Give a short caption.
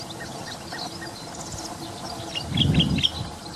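Common bulbul singing.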